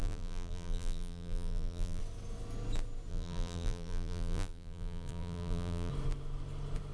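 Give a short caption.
MAN NG313 articulated bus's CNG engine and Voith automatic gearbox running under way, heard from inside the passenger cabin as a steady low rumble.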